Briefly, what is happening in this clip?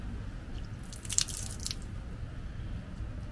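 Water poured from a hand ladle over the hands and splashing onto stone at a shrine purification basin, in two short pours.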